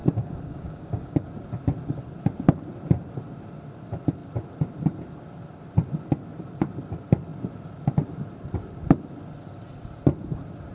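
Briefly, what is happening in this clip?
Aerial firework shells (Japanese uchiage hanabi) bursting in a rapid barrage.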